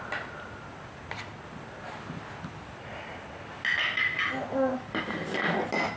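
Wooden toy train track pieces clattering and knocking together as a baby handles them, starting about three and a half seconds in after a quiet stretch with a few faint clicks. A short baby vocal sound comes in among the knocks, and babbling begins at the very end.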